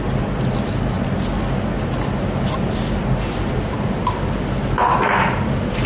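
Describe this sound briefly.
Soft pale-green slime squeezed and stretched by hand: quiet sticky squishing with small clicks.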